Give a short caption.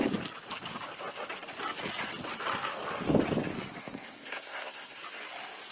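Garden hose spray hitting the top of a push lawn mower, water splashing and drumming on the engine shroud and deck as it is rinsed off.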